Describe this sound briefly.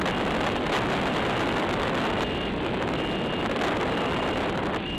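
Electric motor of an AXN RC plane whining.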